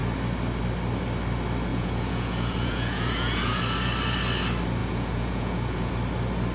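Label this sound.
linear actuator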